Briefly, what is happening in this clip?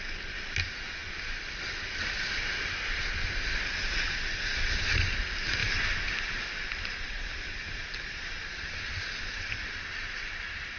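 Roaring whitewater of a flooded creek rushing and breaking around a whitewater kayak, with paddle strokes and water splashing. A few sharp knocks stand out.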